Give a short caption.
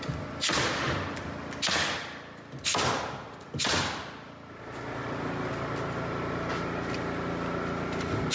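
Pneumatic nail gun firing nails into a wooden window header, about ten sharp shots at irregular spacing, over a steady mechanical hum.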